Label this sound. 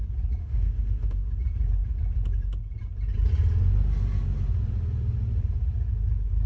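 car engine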